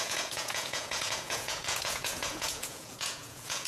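Paintball markers firing in rapid, irregular volleys of sharp pops, several a second, with a strong shot a little after three seconds in.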